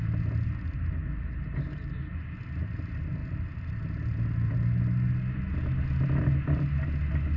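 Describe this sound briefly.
Ariel Atom engine heard from the open cockpit while driving, its note shifting up and down with throttle and gear changes.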